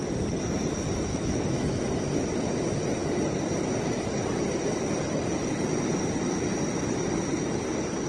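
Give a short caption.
MSR WhisperLite International liquid-fuel camping stove burning at full flame with a steady rushing roar, with a few light metallic clinks near the three-quarter mark.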